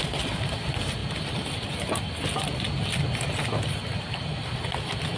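Irregular light knocks and taps, with a sharper knock about four and a half seconds in, over a low steady rumble.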